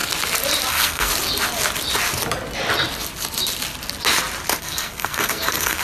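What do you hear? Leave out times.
Bubble wrap crinkling and crackling as hands handle and pull open a bubble-wrapped parcel.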